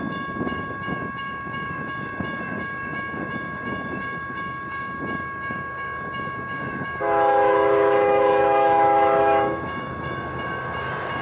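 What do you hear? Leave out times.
Diesel freight locomotive horn sounding two long blasts, a short one and a long one, the grade-crossing signal, as the train approaches, its pitch dropping during the last blast as the locomotive passes.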